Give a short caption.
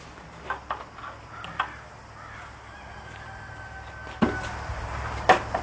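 Sharp knocks and taps of wooden boards being handled and fitted against a plank ceiling.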